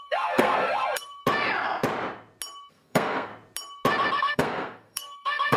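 Homemade kitchen percussion beat: a spoon striking a drinking glass, with a ringing clink after each hit, mixed with duller thunks. The hits repeat in a pattern of about one to two a second, and on some beats a swooping up-and-down siren-like tone sounds.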